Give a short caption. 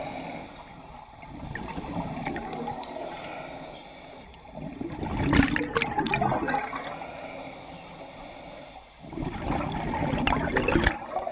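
Scuba diver breathing through a regulator underwater.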